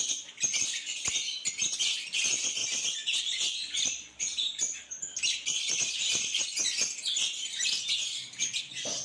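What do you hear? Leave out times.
Many lovebirds chirping at once: a dense, continuous stream of high, rapid, overlapping calls.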